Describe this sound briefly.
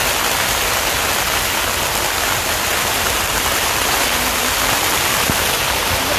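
Heavy rain falling steadily, an even hiss of drops with no break.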